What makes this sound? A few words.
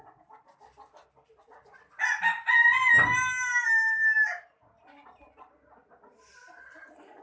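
rooster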